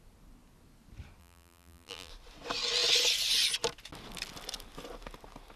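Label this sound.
bow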